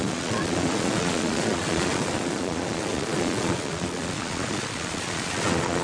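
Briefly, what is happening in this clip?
Beehive Geyser erupting: a steady rush of water and steam jetting from its narrow geyserite cone vent.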